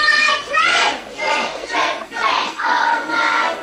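A group of children's voices chanting in unison, in short high-pitched phrases of about a second each.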